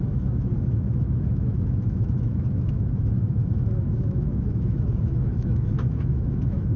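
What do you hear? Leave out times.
Steady cabin noise of an Airbus A340-300 on final approach, heard from a window seat over the wing: a loud, even low rumble of engine and airflow noise, with a few faint clicks scattered through it.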